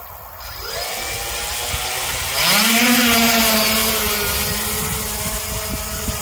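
Bicopter drone's two motors and propellers spin up with a rising whine about half a second in, then throttle up sharply for takeoff, loudest just before the middle. After that they settle into a steady, pitched whine that slowly fades as the craft climbs away.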